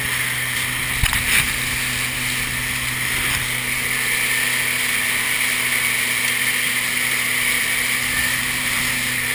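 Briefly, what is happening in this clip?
Small motorboat's engine running steadily underway, a constant low drone. A few sharp knocks cut through it.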